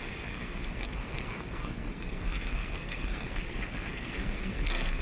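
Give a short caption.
Kayak paddle strokes in calm sea water.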